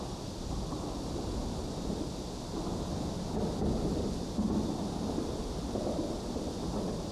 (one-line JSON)
{"title": "Zhongli Dist., Taoyuan City - traffic sound", "date": "2017-07-28 07:03:00", "description": "Cicada cry, traffic sound, Under the highway, Zoom H2n MS+ XY", "latitude": "24.97", "longitude": "121.22", "altitude": "121", "timezone": "Asia/Taipei"}